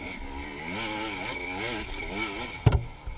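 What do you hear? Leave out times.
KTM enduro dirt bike's engine revving up and down repeatedly as it is ridden along a rough woodland trail, with several sharp knocks and clatters from the bike over the ground.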